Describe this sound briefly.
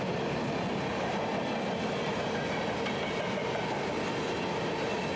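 Freight train of covered hopper cars rolling past at close range: steel wheels running on the rails with a clickety-clack, loud and steady throughout, with a few steady ringing tones held under the rolling noise.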